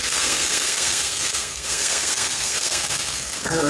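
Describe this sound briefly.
Tissue paper packing crinkling and rustling without a break as hands rummage through it and pull it out of a cardboard box, with sharper crackles now and then.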